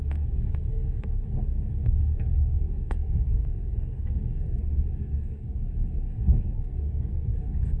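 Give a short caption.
Steady low rumble of a moving train heard from inside the carriage.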